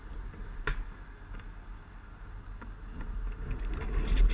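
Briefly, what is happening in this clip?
Water slapping and splashing irregularly against the hull of a radio-controlled model sailboat under way, picked up by a camera on its deck, over a steady low rumble.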